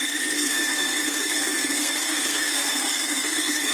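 Corded electric drill running steadily with a paddle mixer, churning wet mortar in a bucket, with a steady whine from the motor.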